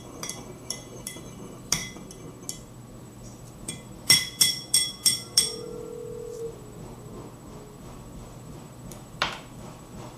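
Metal tweezers and a penny clinking against a glass cup as the penny is shaken in a vinegar-and-salt solution to clean off its tarnish. A few light taps come first, then a quick run of five loud, ringing clinks about four seconds in, and one more knock near the end.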